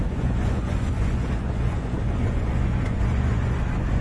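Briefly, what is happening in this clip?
Bajaj Maxima Z CNG auto rickshaw's single-cylinder engine running steadily at cruising speed, heard from the driver's seat as a constant low hum with road noise.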